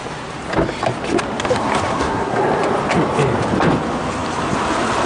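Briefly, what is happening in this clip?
Mitsubishi Montero Sport engine idling steadily, growing louder as the open engine bay is approached, with a few handling knocks and clicks.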